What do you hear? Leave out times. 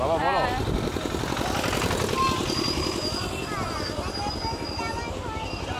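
Steady low rumble of road and vehicle noise while moving along a busy market street.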